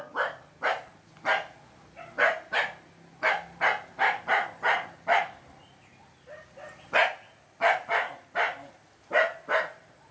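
Pet dog barking repeatedly: about two dozen sharp barks in quick runs, with a brief pause about halfway.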